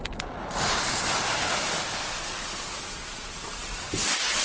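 Small ABA Blitz & Donner firework rocket: its lit fuse hisses steadily for about three seconds, then the rocket motor ignites about four seconds in with a louder, sharper hiss as it lifts off, cutting off abruptly.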